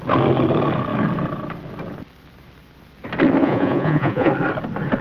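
A lion roaring in long roars over a faint background hiss from an old film soundtrack: the MGM studio-logo lion. The first roar comes about half a second in and lasts about two seconds; the next begins a little after halfway and swells again near the end.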